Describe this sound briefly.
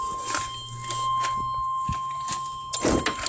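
Steady high-pitched warning tone inside a 1995 Chevy truck cab with the engine off, over scattered clicks and handling noise.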